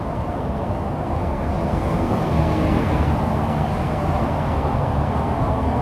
Peiying Rd., Zhongli Dist. - Next to the highway
Next to the highway, traffic sound
Zoom H2n MS+XY
Zhongli District, Taoyuan City, Taiwan